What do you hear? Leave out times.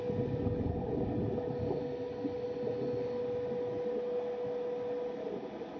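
Underwater sound of a small ROV's electric thrusters running: a steady motor whine over a churning water hiss, with a few surges of low rumbling as the thrusters push harder.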